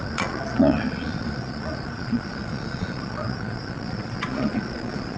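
Crickets chirring steadily, with a sharp click just under half a second in and a dull knock just after.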